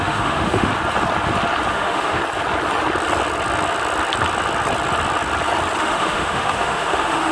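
Steady motor-vehicle traffic noise, engines running without a break.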